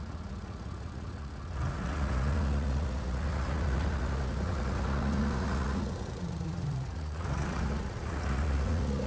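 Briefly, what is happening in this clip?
Backhoe engine running, its pitch rising and falling again and again as the bucket digs and lifts, with occasional knocks of the bucket and dirt.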